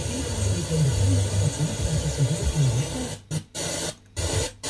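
Weak, distant FM broadcast heard through heavy hiss and noise, with faint programme audio barely coming through. Near the end the tuner output cuts out in several short mutes as the set is stepped from 87.60 to 87.55 MHz.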